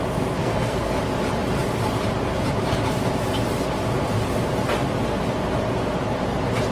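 Steady mechanical hum and drone from running machinery, with a few faint clicks and taps.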